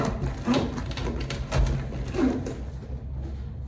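Short wordless vocal sounds from a woman, one near the start and one a little past the middle, with light clicks and rustles of things being handled, over a steady low hum.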